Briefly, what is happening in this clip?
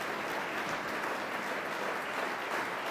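Concert-hall audience applauding.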